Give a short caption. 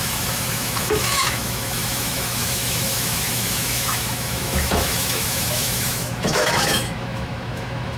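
Kitchen sounds.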